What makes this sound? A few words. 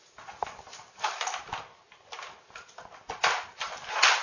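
puzzle toy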